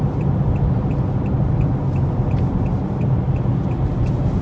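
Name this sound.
car interior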